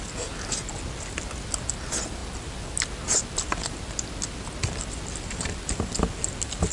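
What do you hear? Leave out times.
Fingers squishing and kneading rice with oily curry on a steel plate, making scattered soft wet clicks and crackles.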